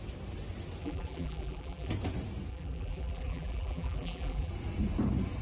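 Steady low rumble in a jet bridge, with scattered light knocks of footsteps on its floor and one louder thump about four and a half seconds in.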